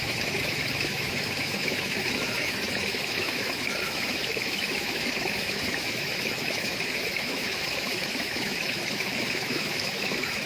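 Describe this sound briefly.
Steady, even outdoor hiss with no distinct events beyond a couple of faint ticks.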